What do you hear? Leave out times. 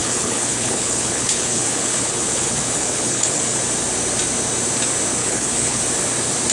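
Steady hum of commercial kitchen ventilation, with occasional sharp metallic clicks of steel tongs against a sauté pan and plate as pasta and seafood are plated.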